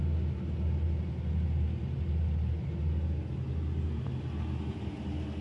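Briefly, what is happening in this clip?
Diesel engine of a Hyster Fortis 3.0 forklift idling, a steady low rumble with a few faint handling noises over it.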